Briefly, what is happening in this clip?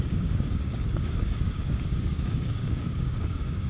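Wind rumbling steadily on the microphone of a camera moving fast down a groomed ski run, mixed with the slide of riding over packed snow; it swells a little mid-way.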